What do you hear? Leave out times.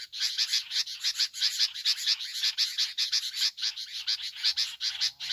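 An unbroken, dense chorus of calling frogs, a fast rasping pulse that keeps up without a pause.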